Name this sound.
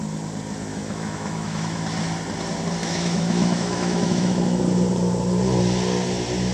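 vehicle engine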